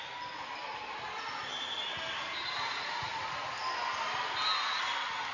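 Busy volleyball hall: many voices chattering and echoing in the large room, with balls thudding on the courts and short high squeaks scattered through.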